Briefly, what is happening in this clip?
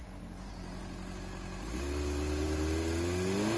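Honda CBR600RR inline-four engine running through a TSR twin-muffler full exhaust, revved in a string of quick throttle blips.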